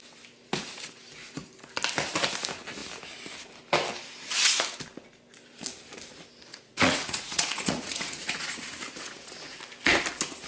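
A cardboard shipping box being handled on a countertop and its packing tape pulled off: uneven bursts of scraping and rustling with a few knocks.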